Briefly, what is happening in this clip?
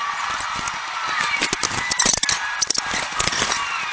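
Vinyl wrap film being worked by hand onto a truck door: squeegee and blade rubbing and scraping on the film.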